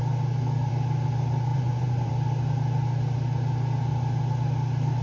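A steady low hum with a rumble under it, unchanging in level.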